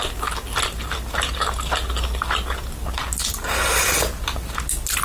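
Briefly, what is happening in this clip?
Close-miked chewing of soft meat from budae jjigae, with many wet mouth clicks.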